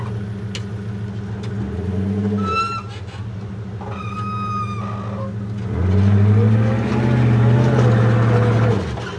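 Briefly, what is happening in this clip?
Off-road trial truck engine running at low revs as the truck crawls over deep ruts.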